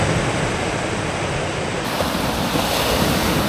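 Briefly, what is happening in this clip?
Loud rush of wind and water at the river's edge, swelling and easing in gusts, with wind buffeting the microphone.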